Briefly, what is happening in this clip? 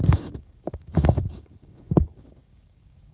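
A Staffordshire bull terrier puppy and a Rottweiler moving about a fabric dog bed.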